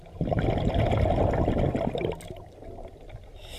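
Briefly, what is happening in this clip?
Scuba diver breathing through a regulator underwater.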